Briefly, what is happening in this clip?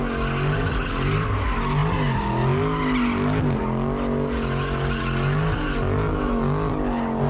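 Car doing a burnout: the engine revving hard, its pitch rising and falling over and over, with tires squealing and skidding.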